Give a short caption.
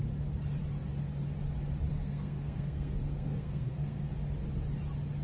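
GO Transit commuter train running between stations, heard from inside the passenger coach: a steady low rumble with a constant hum.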